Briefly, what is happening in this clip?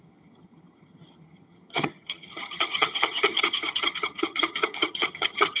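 Clear plastic wrapping crinkling as it is shaken and squeezed between two hands.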